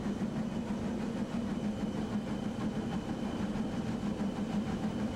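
Cab sound of class 01.5 steam locomotive 01 509 working up a steep grade: a steady, loud drone of the running engine and wheels on the rails, with a faint thin high tone above it.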